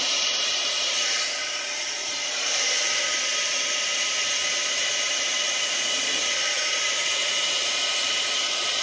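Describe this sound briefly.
Handheld hair dryer blowing on its low speed: a steady rush of air with a faint fan whine.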